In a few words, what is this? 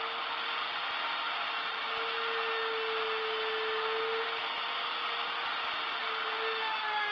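router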